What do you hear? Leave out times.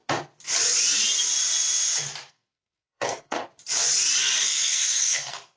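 Cordless drill-driver backing long Torx screws out of a Dyson vacuum's plastic cyclone assembly.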